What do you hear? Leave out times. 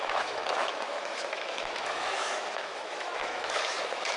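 Ice hockey skates scraping and carving on the ice, with sticks clacking against the ice and puck.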